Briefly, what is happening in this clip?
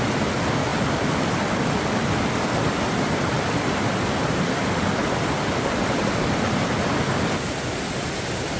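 Steady rush of a mountain stream spilling over a low concrete weir and through rocky rapids.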